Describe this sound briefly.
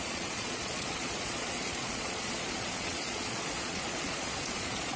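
Steady, even outdoor hiss, like rushing water, with a few faint soft clicks scattered through it.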